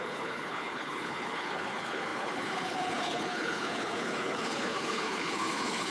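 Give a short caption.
R160 subway train standing at the platform.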